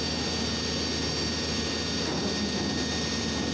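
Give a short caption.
Backhoe's diesel engine running steadily, a constant drone with a thin high whine over it.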